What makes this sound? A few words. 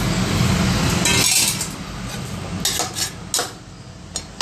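pouring water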